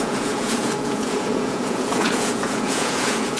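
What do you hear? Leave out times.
Patient-lift sling fabric being spread out under a patient on a hospital bed: soft rustling with a few short clicks.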